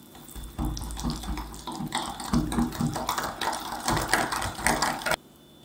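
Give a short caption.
A wire whisk beating cocoa powder into wet chocolate cake batter in a glass bowl, faint wet clicks and squelches of the whisk wires against the glass.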